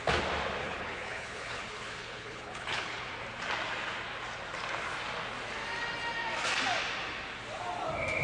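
Ice hockey play echoing in a rink: a sharp crack of a puck or stick impact about a third of a second in that rings off, then a few lighter knocks, with voices calling out near the end.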